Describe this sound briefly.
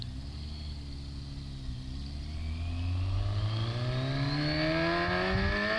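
Yamaha XJ650 Seca's inline-four engine accelerating through the gears as it approaches, rising in pitch with a drop at a gear change, growing louder.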